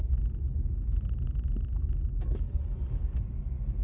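Low, steady rumble of a car driving slowly, heard from inside the cabin, with a faint buzzing rattle in the first half and two light clicks later on.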